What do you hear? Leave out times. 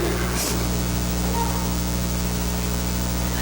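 Steady low electrical mains hum.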